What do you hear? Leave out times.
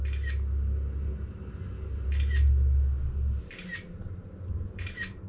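Kittens clambering over a lap, rubbing and bumping against the microphone.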